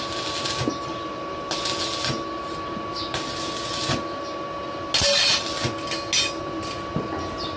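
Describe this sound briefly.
Arc welding on a steel pipe fence.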